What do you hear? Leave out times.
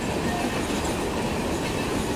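Indian Railways passenger coaches rolling past at speed, a steady loud rumble of wheels with clickety-clack over the rail joints.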